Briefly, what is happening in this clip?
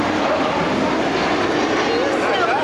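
Steady, loud noise of a passing vehicle masking the street.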